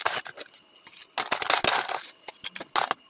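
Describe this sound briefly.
Crushed ice and hard plastic cups and containers clattering and scraping as iced drinks are assembled by hand, in a series of short irregular bursts.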